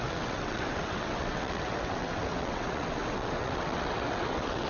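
Steady rush of river water pouring over a concrete low-head dam.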